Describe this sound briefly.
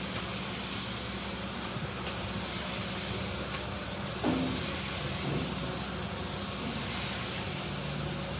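Gravity-feed compressed-air spray gun hissing steadily as it sprays a finish coat onto a wooden table.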